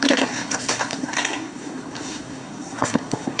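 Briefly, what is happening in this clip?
Stylus tapping and scratching on a tablet screen as a word is handwritten.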